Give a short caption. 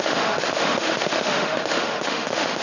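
A 150-shot compound firework cake firing.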